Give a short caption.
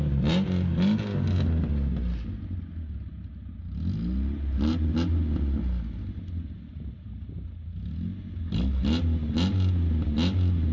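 VAZ 2106 inline-four engine revving through a homemade straight-through exhaust, in three bursts of throttle blips with quieter idling between. Sharp cracks come with several of the blips.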